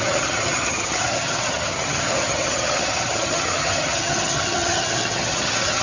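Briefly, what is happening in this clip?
Heavy farm machinery running steadily.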